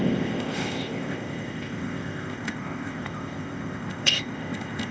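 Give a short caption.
Road traffic.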